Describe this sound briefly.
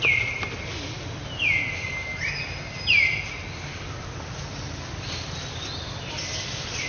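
A bird calling repeatedly, each call a short note that slides downward and levels off.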